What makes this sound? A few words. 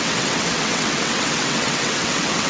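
stream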